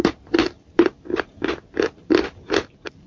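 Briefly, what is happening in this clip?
Close-miked biting and chewing of chalk and clay bars: a rapid run of short, sharp crunches.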